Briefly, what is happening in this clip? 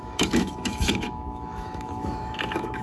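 Truetone kiddie record player's turntable running with a steady whine, which the owner puts down to dried-up spindle grease.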